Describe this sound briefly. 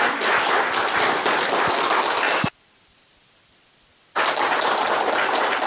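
Audience applauding, faint.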